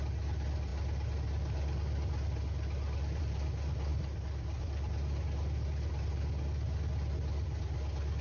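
Small-block Chevy V8 idling steadily and loudly through open headers.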